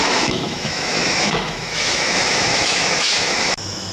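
Steady hiss and sizzle from a pan of steamed vegetable pulao as its lid is lifted and steam pours out, with a couple of light knocks about half a second and one and a half seconds in. The sound cuts off near the end.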